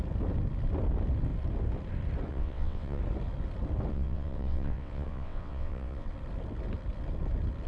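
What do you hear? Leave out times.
Wind buffeting the microphone of a bike-mounted Cycliq camera on a moving bicycle.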